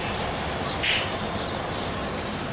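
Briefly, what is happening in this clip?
Small birds chirping repeatedly in short high notes over a steady background hum.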